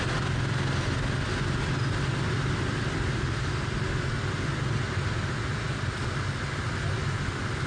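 A steady low rumble with an even hiss above it, easing off slightly toward the end.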